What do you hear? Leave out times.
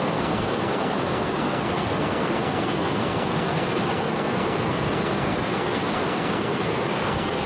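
Sea surf: waves breaking and foam washing in over a rocky shore, a steady, continuous wash of water noise.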